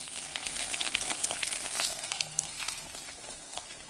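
Wire whisk beating thick chocolate madeleine batter in a glass bowl: a fast, continuous run of small wet clicks and scrapes as the wires stir the batter and tap the glass, busiest in the middle and easing off near the end.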